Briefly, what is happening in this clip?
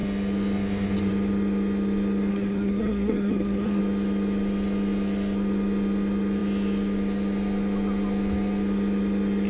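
Wood lathe motor running with a steady hum. A chisel held against the spinning bowl scrapes back hardened white Milliput epoxy putty in several short spells of hissing.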